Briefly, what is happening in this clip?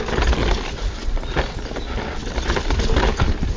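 ProPain Ekano 2 mountain bike riding down a rocky trail: tyres knocking over rocks and the bike clattering in irregular, closely spaced knocks over a steady low rumble of ground and wind noise.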